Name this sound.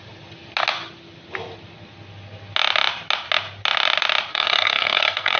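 hair clipper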